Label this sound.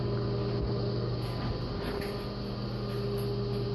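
electrical hum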